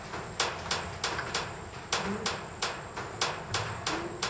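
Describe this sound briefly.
Insects calling.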